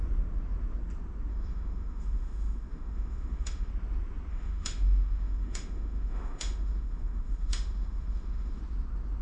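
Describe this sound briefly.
A steady low hum.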